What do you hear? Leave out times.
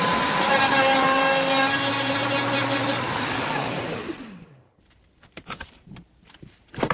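Router on the PantoRouter running with a flush-trim bit, trimming the drilled MDF holes flush with the plywood holes behind them.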